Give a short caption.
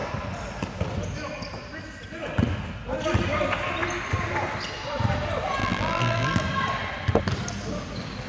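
Basketball game sounds in a large gym: the ball bouncing on the hardwood floor as players dribble, with indistinct voices calling out across the court.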